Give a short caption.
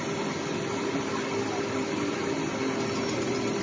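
A motor runs steadily, most likely the air compressor feeding the paint spray gun.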